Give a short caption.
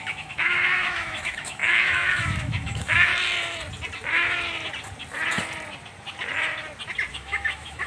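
Large waterbirds in an aviary calling.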